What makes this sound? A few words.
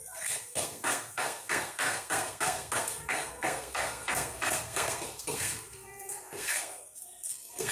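spoon and bowl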